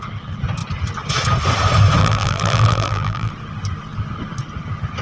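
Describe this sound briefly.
Doosan DX140W wheeled excavator working at a distance, its diesel engine running with a steady low rumble and hum.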